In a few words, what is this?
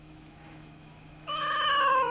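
cat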